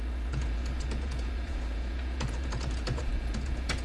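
Computer keyboard typing: scattered, irregular keystrokes as a username and password are entered, with the sharpest click near the end, over a steady low hum.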